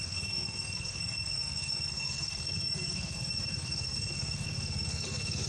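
An engine idling steadily, with a fast even low pulse, growing louder toward the end. A steady high-pitched tone runs above it.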